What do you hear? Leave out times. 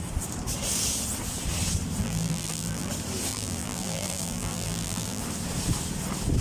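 Steady low hum of an inflatable triceratops costume's blower fan, with rustling of the inflated fabric as the wearer moves about on all fours.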